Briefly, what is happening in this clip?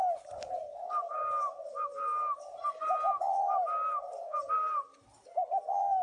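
A pair of spotted doves cooing in overlapping phrases.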